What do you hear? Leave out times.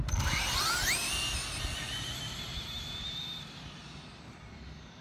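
RC drag car launching off the line.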